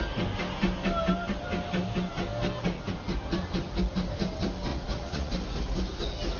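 The Disneyland Railroad's E.P. Ripley, a 4-4-0 steam locomotive, rolling past with its coaches: steady rumble and steam hiss, with a fast, even clicking of several beats a second.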